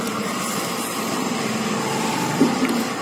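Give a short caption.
Steady, even rushing hiss of a running motor-driven machine, with a faint steady whine under it.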